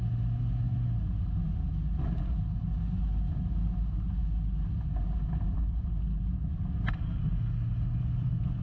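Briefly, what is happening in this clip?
Volkswagen Golf Mk2 driving over rough off-road ground: a loud, steady rumble of engine and running gear.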